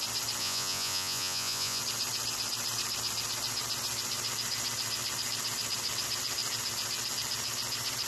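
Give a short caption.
American Flyer 287 toy steam locomotive running on the test track: a steady mechanical whir with a rapid, even pulsing, over a low electrical hum.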